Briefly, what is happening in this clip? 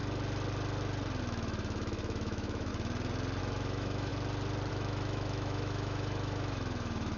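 The Briggs & Stratton single-cylinder engine of a Mountfield SP470 lawnmower is running, its revs going up when the red engine-brake lever is pulled in and falling back when it is let out.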